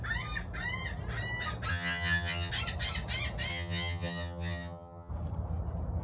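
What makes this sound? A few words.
bird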